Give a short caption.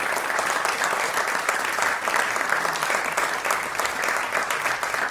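Audience clapping.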